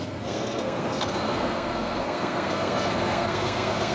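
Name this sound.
truck engine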